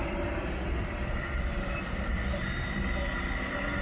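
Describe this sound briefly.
Kobelco SK200 hydraulic excavator working, its diesel engine running steadily with a deep rumble.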